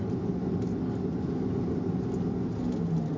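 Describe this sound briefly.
Cabin sound of a Bombardier Q400's Pratt & Whitney PW150A turboprops and propellers running.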